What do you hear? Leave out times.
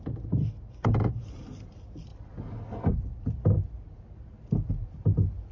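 Handling noise of a bed platform being flipped back over and pressed down onto foam board insulation: irregular thumps and knocks with a couple of longer scraping slides. The platform rocks and knocks against metal clamps under it, which the foam board was not cut to clear.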